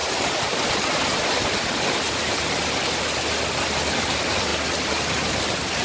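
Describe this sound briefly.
Steady rushing noise of water, running evenly with no breaks.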